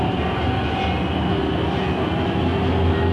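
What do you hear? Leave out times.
Siemens Inspiro metro train running at speed through a tunnel, heard from inside the driver's cab: a steady rumble of wheels and running gear.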